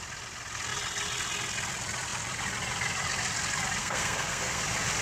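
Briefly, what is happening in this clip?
Diesel locomotive engine running as it approaches along the track, a low drone growing steadily louder.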